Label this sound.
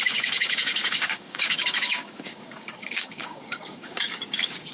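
knife scraping bamboo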